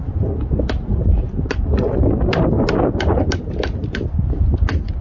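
Hand-forged Nesmuk-style camping nadae chopping a thin branch against a wooden stump: about a dozen sharp, irregular chops, some close together.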